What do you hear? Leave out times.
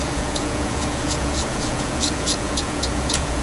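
Nail polish brush dabbing and stirring wet nail polish on a plastic sheet.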